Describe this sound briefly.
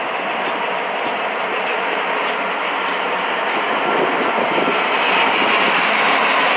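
Freight train boxcars rolling past.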